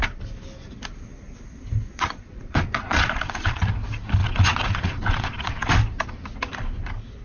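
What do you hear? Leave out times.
Irregular light clicks and taps from hands handling and adjusting the metal arm, clamp and control box of a keyboard auto-clicker.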